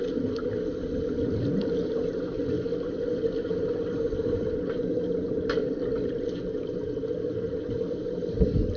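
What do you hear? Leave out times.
Muffled underwater sound heard by a camera submerged in a swimming pool.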